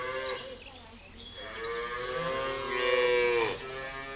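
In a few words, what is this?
cow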